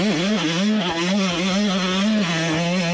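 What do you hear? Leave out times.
Yamaha YZ125 125cc two-stroke engine revving hard under a rider, heard from onboard. Its pitch climbs through the gears and drops each time the throttle is shut, several times over.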